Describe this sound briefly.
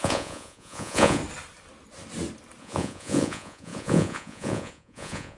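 Flat-pack furniture panels and cardboard packing scraping and sliding as they are pulled out of a cardboard box: a run of short scrapes and knocks.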